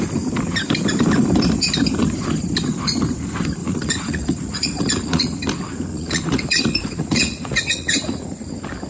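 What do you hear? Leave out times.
Garden utility wagon being pulled over grass and a dirt trail: the wheels roll with a low rumble while the bed rattles with many quick clicks.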